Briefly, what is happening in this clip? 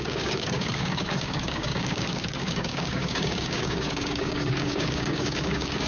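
Hailstones pelting the roof and windscreen of a car, heard from inside the cabin as a dense, fast clatter of small hits.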